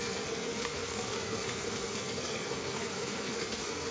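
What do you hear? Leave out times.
An engine running steadily: a constant mid-pitched hum over an even hiss, with faint scattered ticks and no change in speed.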